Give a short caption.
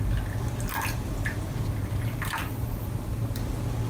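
Tea dripping and trickling from a black side-handled teapot into small glass cups.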